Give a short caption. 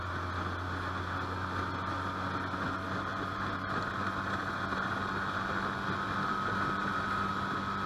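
A 20 HP Mercury four-stroke outboard runs at steady throttle, driving a 14-foot jon boat along, with a rushing hiss beneath the engine note.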